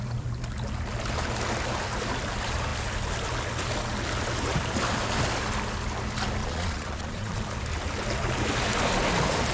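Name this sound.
waves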